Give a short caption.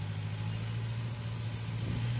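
Engine of a tracked rice-carrier crawler running steadily as it drives, laden with rice sacks, with a pitched hum.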